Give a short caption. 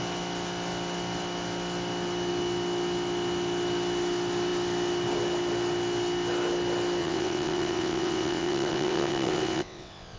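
Handheld electric car buffer-polisher running.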